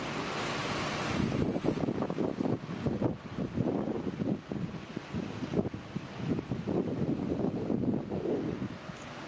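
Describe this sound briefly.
Wind buffeting a handheld camera's microphone outdoors, gusting unevenly for the first two-thirds and steadier after a cut.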